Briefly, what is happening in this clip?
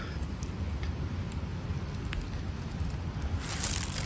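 Rustling of movement through grass and pine-needle litter over a low wind rumble.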